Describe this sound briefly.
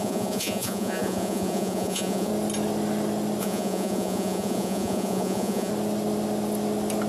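Arc welder running a weld on steel: a steady buzzing arc with a few sharp crackles and pops.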